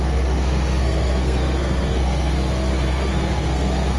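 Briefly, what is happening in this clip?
Takeuchi TB257FR compact excavator's diesel engine running steadily as the machine digs soil, with a single sharp click late on.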